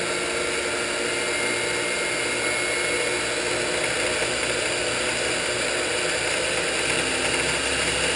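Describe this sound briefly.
Shopsmith 10ER headstock spinning under a Leeson 3/4 HP DC motor in mid-range, with a steady machine hum and whir.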